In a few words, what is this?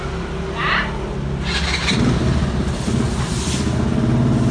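vehicle engine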